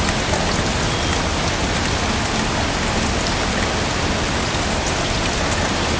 Urban Rain 02
Light rain recorded from an upstairs window facing an alley in an urban city environment.
field-recording, rain, storm, urban, weather